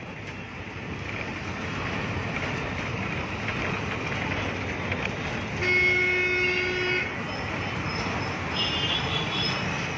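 Steady road traffic noise that grows a little louder, with one vehicle horn sounded as a single held tone for about a second and a half around five and a half seconds in, the loudest sound. Fainter high-pitched tones follow near the end.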